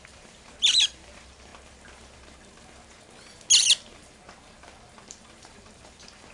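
A pet parrot squawking twice, two short harsh high calls about three seconds apart, over a faint steady hiss of rain.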